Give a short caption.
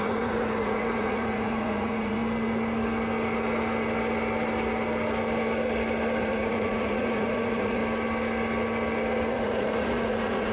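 West Bend Air Crazy hot-air popcorn popper running.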